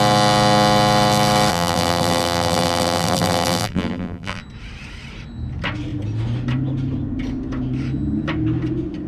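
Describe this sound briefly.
TIG welding arc buzzing on an aluminium frame.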